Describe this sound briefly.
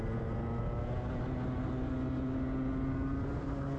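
Rotax 125 cc two-stroke kart engine running at racing speed, heard onboard.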